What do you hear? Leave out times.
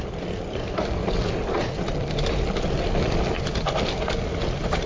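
Bicycle riding down a dirt trail, heard from a camera carried on the ride: tyres rolling over the ground and the bike rattling over bumps with frequent small clicks.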